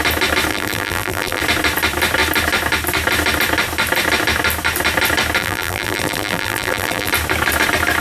The Shetland Textile Museum, Böd of Gremista, Lerwick, Shetland - Spinning Shetland wool in the Shetland Textile Museum
This is the sound of Sue Athur from the Shetland Guild of Spinners, Knitters, Weavers and Dyers spinning yarn in the Shetland Textile Museum. She was working from some commercially prepared tops in a wide variety of natural Shetland sheep shades. This kind spinner who let me record her at the wheel, and another lady who works there - Barbara Cheyne - were both extremely helpful and friendly during my visit. We had an involved discussion about Fair Isle knitting and the use of colours in stranded knitwear. In the background, just beneath the sound of the spinning wheel, you can hear the sound of Barbara's knitting needles, clacking away gently in the background. She was making small gauntlets on metal needles while I recorded the sound of the wheel.